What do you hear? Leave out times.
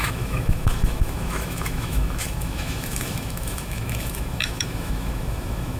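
Small clicks and taps of a spoon and slime toppings (beads, sequins, glitter) against clear glass dishes.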